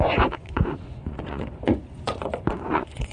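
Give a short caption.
Handling noise from a phone carried against a zip-up hoodie: a busy run of clicks, knocks and scraping rustles over a low wind rumble.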